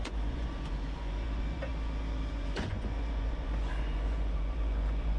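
A 6.0-litre Chevy V8 idling just after a cold start in sub-zero cold, heard from inside the cab as a steady low rumble. Two light clicks come through, one just after the start and one about two and a half seconds in.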